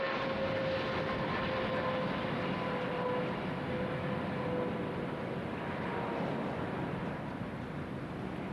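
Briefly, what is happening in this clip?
Saudia Boeing 777-300ER's twin GE90-115B turbofans running at approach power as the jet passes low on final and flares to land.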